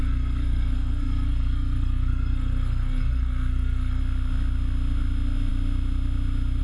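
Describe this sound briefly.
Align T-Rex 800E electric RC helicopter hovering steadily: the rotor beat, with its electric motor and drivetrain whine, heard from the camera mounted on the helicopter. The sound holds even, with no climbs or descents.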